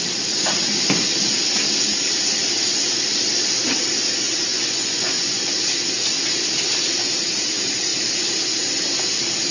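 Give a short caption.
Kitchen faucet running in a steady hiss, water pouring onto a cat's fur and into the sink.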